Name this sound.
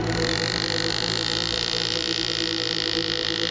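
hiss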